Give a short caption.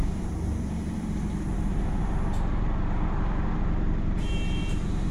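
Bus engine idling steadily, heard from inside the stationary bus.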